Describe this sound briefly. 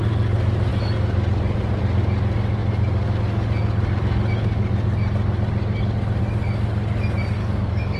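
A GE ES44AC diesel locomotive's V12 GEVO engine working steadily as it pulls a string of tank cars and hoppers past, with the rumble of wheels rolling on the rails.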